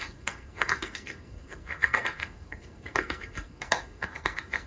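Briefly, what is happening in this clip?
Slime being squished and worked by hand, giving bursts of small crackling clicks and pops.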